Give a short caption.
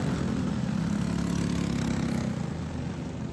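A pack of racing go-karts' small engines running together.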